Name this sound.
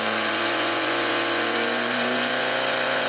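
fire pump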